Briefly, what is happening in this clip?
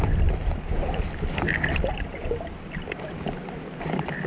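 Underwater sound picked up by a diver's camera.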